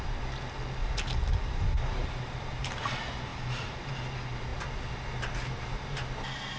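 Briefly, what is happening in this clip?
Kitchen work noise: a steady low hum with scattered light clicks and knocks, and some wet handling and water sounds.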